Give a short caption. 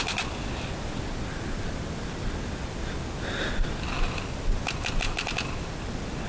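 Paintball markers firing.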